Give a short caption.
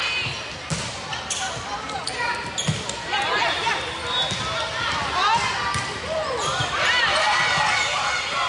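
Voices of players and spectators calling out in a large indoor sports hall, with the sharp smacks of a volleyball being hit during a rally.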